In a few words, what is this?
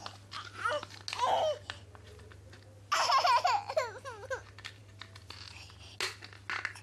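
child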